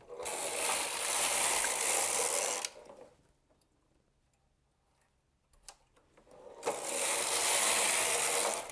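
Carriage of a Singer punch-card knitting machine pushed across the needle bed twice, knitting a row each way. Each pass lasts about two and a half seconds, with a pause of about four seconds between them.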